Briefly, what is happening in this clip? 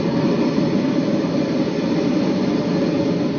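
Gas stove burner lit with a long-nose lighter: a click.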